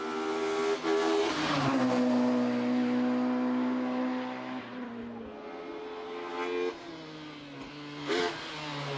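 Ford Escort Mk2 race car's 2.0-litre naturally aspirated 16-valve inline-four with individual throttle bodies, screaming at high revs under full throttle. The pitch drops sharply about a second in and holds lower for a few seconds. It then climbs again as the engine revs up, with a short sharp crack about eight seconds in.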